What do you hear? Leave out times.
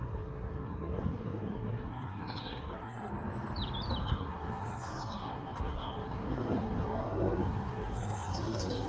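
Small birds chirping on and off over a steady low rumble.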